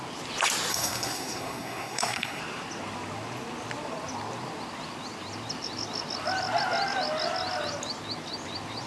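A bird trilling in the second half: a fast run of short, high chirps, about five a second. Earlier, a few sharp clicks sound, the loudest about two seconds in.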